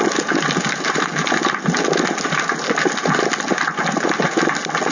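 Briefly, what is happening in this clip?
Underwater ambience: a constant dense crackling of small rocks rolling across the sea floor as the current and tide move them.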